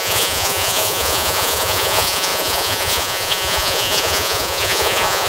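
Kachoris deep-frying in hot oil in a kadhai: a faint, steady sizzle with small scattered crackles.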